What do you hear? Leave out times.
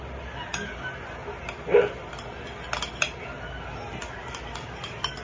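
Metal spoon tapping and clinking against a ceramic bowl and a small plastic cup as seasoning is spooned in, in scattered light taps.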